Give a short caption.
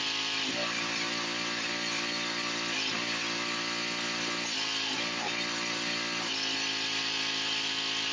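Pressure washer running continuously while its rotary surface cleaner sprays over wet pavers, a steady machine drone with a constant hiss of water.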